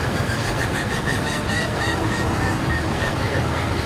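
A bird calling: a string of about fifteen short, arched notes, quick at first and then slower and fading, over a steady low rumble.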